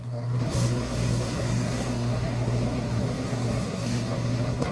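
Industrial gravity-feed steam iron shooting steam while pressing wool suit trousers: a steady hiss over a low electric hum that starts suddenly.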